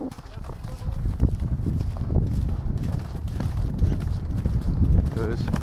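Racehorse's hoofbeats on turf, close to a camera mounted on the horse, over a heavy, continuous low rumble.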